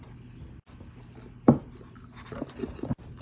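Close-up chewing of a gummy marshmallow pop. Quiet at first, then one sharp, loud smack just under two seconds in, followed by a run of crackly, sticky mouth sounds.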